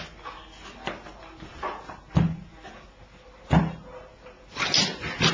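A few single sharp thumps, one about two seconds in and another about three and a half seconds in, then a quick cluster of knocks and clicks near the end. These are the knocks and stomps of a lively chase game with a small terrier on a carpeted floor.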